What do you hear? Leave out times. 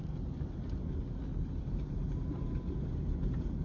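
Car driving slowly on a rough road, heard from inside the cabin: a steady low engine and tyre rumble with a few brief knocks and rattles.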